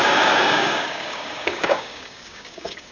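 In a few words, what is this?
water pouring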